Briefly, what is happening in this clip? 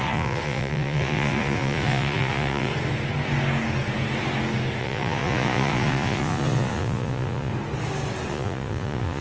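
Thunder Bomber stock car engines running at racing speed.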